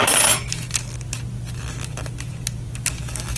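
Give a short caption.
Small handling noises of pinning paper strips on a foam spreading board: light clicks and taps of insect pins and metal forceps, and rustling of the paper strips.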